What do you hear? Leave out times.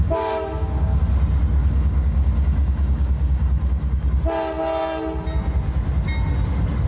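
Diesel locomotives, two GE Dash 8-40CW units, rumbling past with a steady throb.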